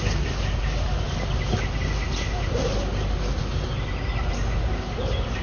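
Rustling and crackling of dry leaves and brush as a person pushes through forest undergrowth, with scattered snaps and a sharper crackle near the end.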